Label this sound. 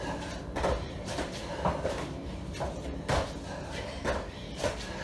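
burpees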